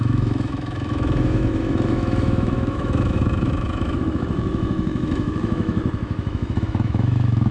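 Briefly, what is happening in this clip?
Off-road motorcycle engine running at low speed.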